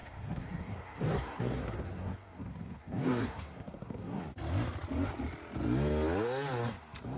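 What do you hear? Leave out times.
2021 Beta 300 RR two-stroke enduro motorcycle being ridden hard off-road, its engine revving up and down over and over. The sound breaks off abruptly several times.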